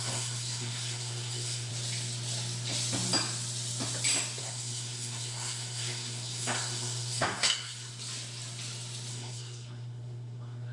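Dishes and cutlery being hand-washed at a kitchen sink under a running tap: a steady hiss of water with sharp clinks of crockery and utensils, several of them in the middle. The running water stops near the end, leaving a steady low hum.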